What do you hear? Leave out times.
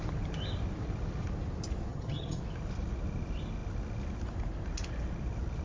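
Steady low outdoor rumble.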